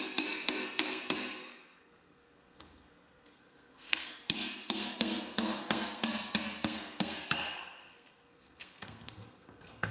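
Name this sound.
hand tool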